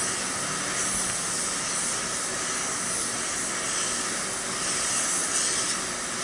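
Gravity-feed automotive spray gun spraying primer onto a bumper: a steady hiss of compressed air and atomised paint, trigger held for one long unbroken pass.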